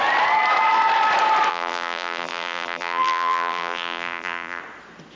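Audience applauding with a couple of drawn-out cheers, the clapping dying away about four and a half seconds in.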